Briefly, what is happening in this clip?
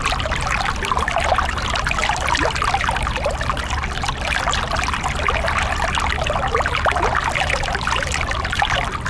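Aquarium water trickling and splashing steadily, over a low steady hum.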